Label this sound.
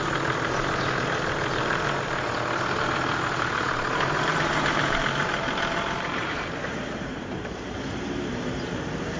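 car engine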